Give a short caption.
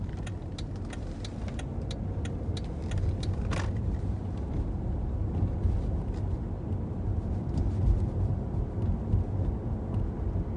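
Car driving, heard from inside the cabin.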